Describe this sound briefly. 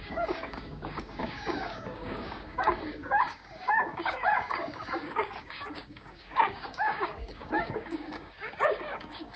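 Ten-day-old golden retriever puppies squeaking and whimpering while nursing.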